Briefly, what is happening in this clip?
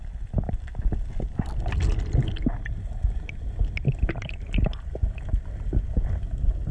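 Underwater noise heard through a GoPro's waterproof housing as a diver swims: water swishing and gurgling against the housing.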